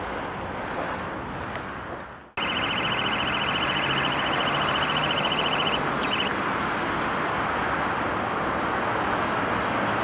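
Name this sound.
traffic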